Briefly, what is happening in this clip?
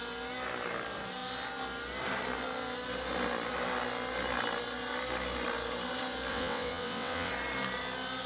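Two 700-class radio-controlled helicopters in flight, one an Align T-Rex 700 Nitro: a steady engine-and-rotor whine whose pitch wavers up and down as they manoeuvre.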